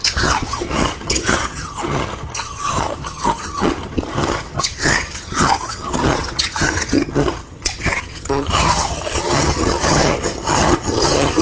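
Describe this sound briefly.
A person biting and chewing mouthfuls of shaved ice: a continuous run of crisp crunches.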